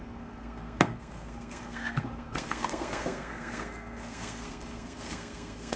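A sharp plastic click about a second in, then a thin plastic bag crinkling and rustling as it is handled, over a faint steady hum.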